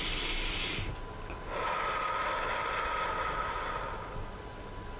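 A woman's deep breath: a short inhale in about the first second, then a longer, slower exhale lasting a couple of seconds.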